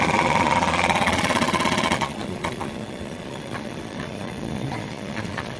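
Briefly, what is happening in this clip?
Diesel engines of backhoe loaders running while digging, with the clatter of the machines working.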